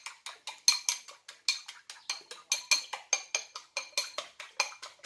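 Eggs being beaten by hand in a white ceramic bowl, the utensil clicking against the bowl about five times a second with a bright ring, stopping abruptly at the end.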